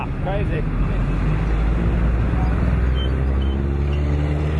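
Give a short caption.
Road traffic passing: engines of vans, trucks and motorcycles going by over a steady low rumble, with short horn toots now and then.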